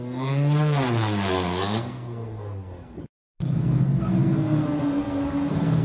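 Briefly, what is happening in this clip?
Car engines revving hard through loud exhausts, the engine note rising and falling in quick swings, one car after another.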